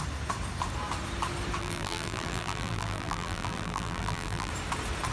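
Carriage horse's hooves clip-clopping on an asphalt street at a steady trot, about three to four hoof strikes a second, over a low rumble of wheels and traffic.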